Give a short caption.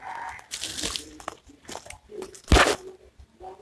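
Crinkling and rustling of woven plastic sacks of dried paddy being handled and folded shut.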